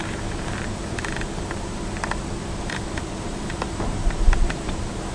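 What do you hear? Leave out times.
Ragdoll kittens scrabbling and pawing on sofa upholstery and a sheet: scattered light clicks, scratches and rustles.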